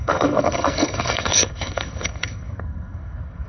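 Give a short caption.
Clear plastic bag crinkling in a hand, with the stainless turnbuckle and D-ring tie-down inside clinking.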